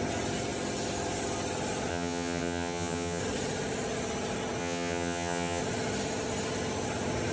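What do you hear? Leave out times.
Automatic band saw cutting machine for maxi toilet tissue rolls running: a steady, loud mechanical hum with several held tones.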